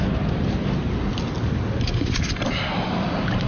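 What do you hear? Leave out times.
Steady low outdoor rumble, either wind on the microphone or distant traffic.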